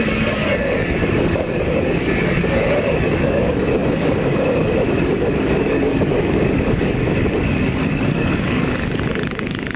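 Yamaha RD400 two-stroke twin running under way at a steady cruise, its exhaust mixed with wind rush on a helmet chin-mounted camera. It drops slightly in level about nine seconds in.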